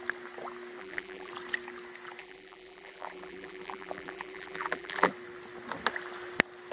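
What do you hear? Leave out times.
Handling and paddling noises aboard a small plastic kayak: scattered knocks, clicks and water sounds over a steady hum.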